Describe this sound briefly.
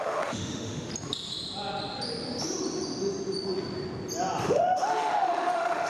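Pickup basketball game in a large gym: the ball bouncing on the hardwood floor, sneakers squeaking in short high chirps, and players calling out to each other across the court.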